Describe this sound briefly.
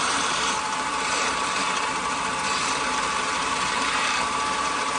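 Wood lathe running with a steady motor hum while a hand-held turning chisel cuts into a spinning pine spindle. The cutting noise comes and goes in short passes as the tool shapes beads and a cove.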